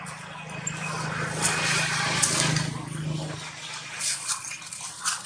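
A motor vehicle's engine hum swelling toward the middle and then fading, as if passing, with scattered light clicks and rustles.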